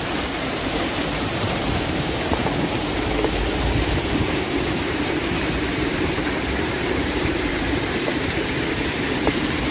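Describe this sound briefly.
A row of small fountain jets splashing into a long pool: a steady rushing hiss that grows slightly louder.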